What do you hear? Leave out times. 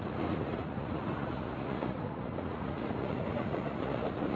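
Norfolk Southern intermodal freight train's double-stack container cars rolling past steadily: a continuous noise of steel wheels on rail, with no horn or engine standing out.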